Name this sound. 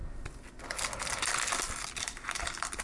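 foil wrapper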